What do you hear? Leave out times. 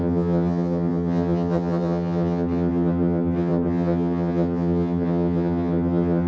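Wind buffeting the camera microphone: a steady, loud noise weighted to the low end.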